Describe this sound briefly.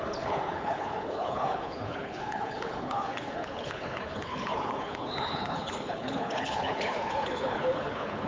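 Basketball game sounds in a large gym: a ball dribbled on the hardwood floor amid the echoing voices of players and spectators.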